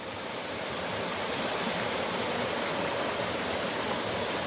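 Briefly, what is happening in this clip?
Shallow stream rushing and rippling over rocks.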